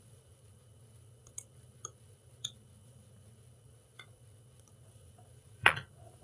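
Small metal tool clicking against the metal shell of a USB-C charger plug as it is probed for a way to pry it open: a handful of light, scattered ticks and one louder click about five and a half seconds in.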